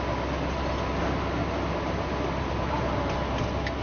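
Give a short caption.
Open ride-on train carrying passengers in motion: a steady engine drone and rolling rumble with a held whine, and scattered light rattles and ticks.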